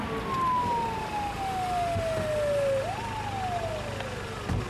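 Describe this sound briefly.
Police car siren wailing in slow cycles, each rising quickly and falling slowly.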